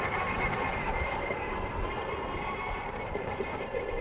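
Battery-electric miniature locomotive's two 500-watt traction motors whining as it pulls away. The whine rises briefly near the start, then holds a steady pitch and fades out near the end as the locomotive draws away.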